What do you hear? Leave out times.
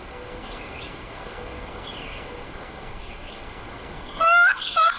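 Hen turkey yelps made on a turkey call to draw in a gobbler.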